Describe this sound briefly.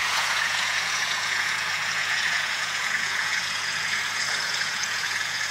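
Steady background hiss of the kind made by running water or general outdoor noise.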